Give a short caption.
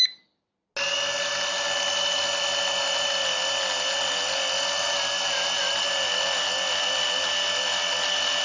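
A short beep.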